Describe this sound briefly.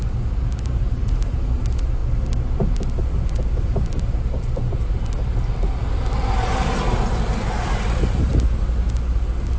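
Road and engine noise inside a moving car's cabin: a steady low rumble.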